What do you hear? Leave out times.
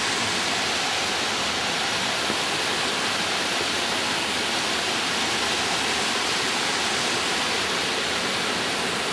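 Waterfall pouring over rock ledges in a gorge.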